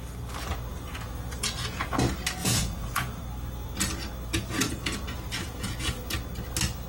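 Cassette deck mechanism being set back into a stereo deck's chassis by hand: scattered plastic and metal clicks and knocks, the loudest two close together about two seconds in.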